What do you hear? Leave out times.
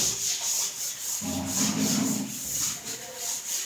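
Chalkboard being wiped with a handheld eraser.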